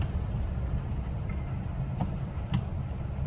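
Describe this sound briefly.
Steady low engine and road rumble of a vehicle driving slowly, heard from inside the cab.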